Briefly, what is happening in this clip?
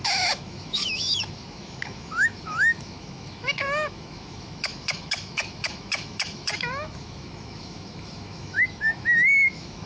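Pet parrot giving short, separate whistled calls with bending pitch.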